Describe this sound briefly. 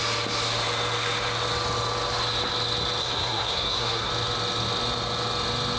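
Diesel injector test bench running: its drive motor and pump hum steadily with a high whine.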